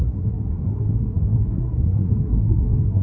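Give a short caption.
Steady low rumble of a car's road and engine noise heard from inside the cabin while driving.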